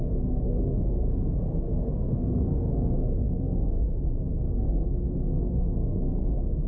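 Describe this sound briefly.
Mazda MX-5 RF's four-cylinder engine and tyre noise heard from inside the cabin while driving, a steady low rumble whose pitch rises and falls slightly as the revs change.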